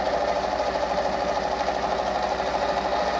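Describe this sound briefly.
Pfaff 230 sewing machine running steadily, stitching a straight stitch through fabric with a fast, even clatter.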